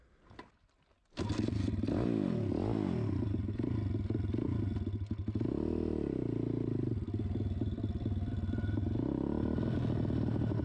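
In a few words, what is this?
dirt bike engine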